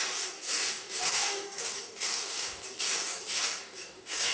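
Repeated scraping strokes against a rough, crumbling plaster wall, about two a second, each short and gritty.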